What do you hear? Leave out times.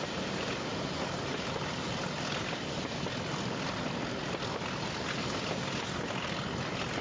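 Heritage diesel locomotive running steadily, a continuous low engine and rail rumble with no change in pace.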